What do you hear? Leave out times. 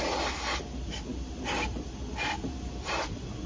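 Automatic car wash heard from inside the car: a run of short hissing sweeps of spray and scrubbing against the car body.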